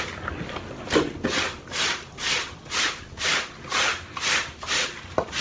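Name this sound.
scrub brush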